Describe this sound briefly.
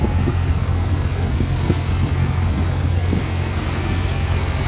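Light single-engine propeller aircraft taxiing, its piston engine running steadily at low taxi power with a low, even hum.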